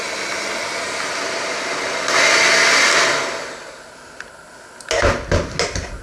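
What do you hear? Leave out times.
Electric hand mixer with twin wire beaters running steadily in a thick batter in a stainless steel bowl.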